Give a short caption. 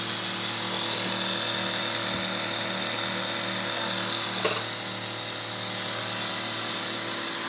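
Three small air compressors running together steadily: a 12-volt car tyre inflator, a nebulizer compressor and a vacuum sealer's mini pump, each blowing up a party balloon.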